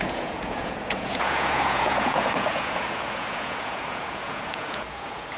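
City street traffic. A road vehicle passes close, swelling about one and a half seconds in with a few sharp knocks at its loudest, then fading to a steady traffic rumble.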